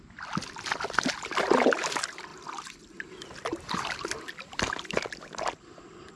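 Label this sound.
water splash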